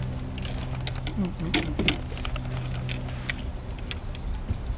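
Irregular small clicks and taps from handling a just-caught crappie and fishing tackle in a boat, over a steady low hum that stops about three and a half seconds in. A short muttered vocal sound comes about one and a half seconds in.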